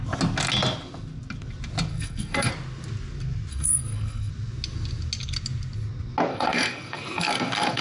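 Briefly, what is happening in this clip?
Metal hand tools clicking and clinking in irregular clusters as the intake grate's bolts are checked for tightness by hand.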